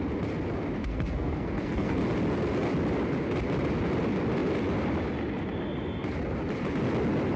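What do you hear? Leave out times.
Fireworks display: a dense, unbroken barrage of bangs and crackling bursts from aerial shells and rising comets, very loud.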